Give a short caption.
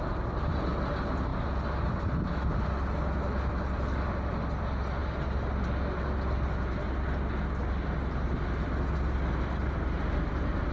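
Steady, loud drone of a Mekong passenger slow boat's engine, heard from on board while the boat is under way, mixed with the rush of water and wind.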